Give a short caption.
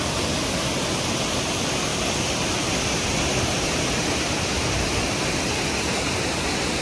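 Rushing stream water: a steady, even rush with no let-up.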